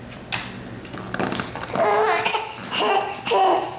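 A baby babbling in a few short, high-pitched vocal bursts, after a soft breathy sound about half a second in.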